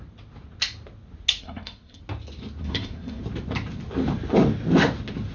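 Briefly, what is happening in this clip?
Backpack being packed by hand.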